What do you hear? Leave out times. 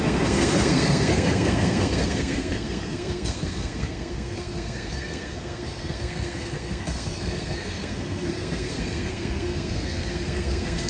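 Freight train of tank cars rolling past close by.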